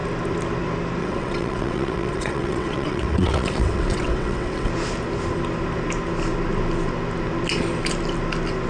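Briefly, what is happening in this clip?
Close-up mouth sounds of a person chewing a mouthful of tough fettuccine noodles, with small wet clicks throughout.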